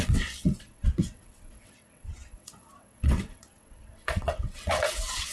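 Handling noise from hands and body moving on the carpet close to the microphone: a few dull thumps, the loudest about three seconds in, then rustling near the end.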